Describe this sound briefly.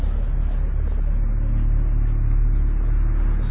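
Road traffic with motor scooters: a steady low rumble of engines.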